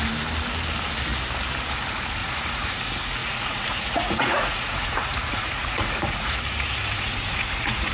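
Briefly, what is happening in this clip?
Chicken breast pieces sizzling in hot oil in a nonstick pan: a steady frying hiss. Occasional sharp knocks come from a wooden spoon against the pan as the meat is stirred.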